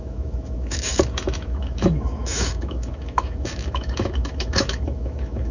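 Small clicks and rustles of hands working a plastic cable tie around wires at the top of a metal lantern, with two short zips about one second and two and a half seconds in as the tie is pulled through.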